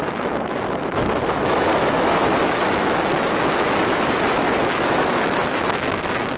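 Steady rush of wind over the microphone at high speed, mixed with the roll of wheels on asphalt, getting louder about a second in and then holding.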